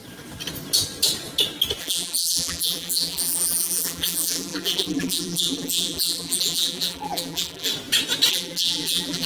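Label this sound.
animal calls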